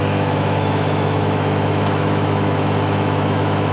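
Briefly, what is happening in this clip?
Farm tractor engine running steadily.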